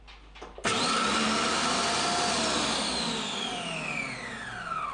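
Monsieur Cuisine Connect food processor on its turbo setting, the blade chopping shallots and garlic in the mixing bowl. The motor starts suddenly about a second in and runs at full speed for about two seconds, then winds down with a falling whine.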